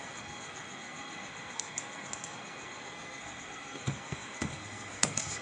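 Computer keyboard typing: a few light clicks about one and a half seconds in, then a quick run of keystrokes from about three and a half seconds in. Under it there is a faint steady hiss with a thin high whine.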